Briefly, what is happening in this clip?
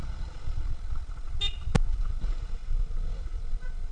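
Motorcycle riding through city traffic: a steady low rumble of engine and wind, with short horn honks.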